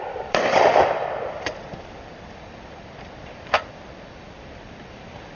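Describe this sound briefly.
Shotgun shots.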